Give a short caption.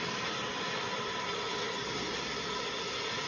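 Tracked armoured vehicles, M1 Abrams tanks, running.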